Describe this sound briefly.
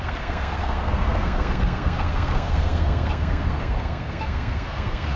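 Wind buffeting the microphone of a camera carried at running pace: a steady low rumble over a hiss of street traffic.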